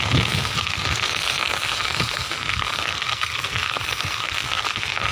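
Live carp flapping and slapping in a wet nylon net and in the pots as they are picked out by hand: a dense wet crackling with many quick slaps, over a low rumble.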